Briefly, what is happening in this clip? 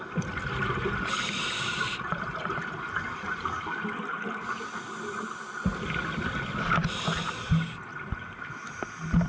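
Scuba diver breathing through a regulator underwater.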